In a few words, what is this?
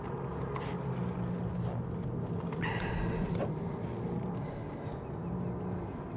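kayak handling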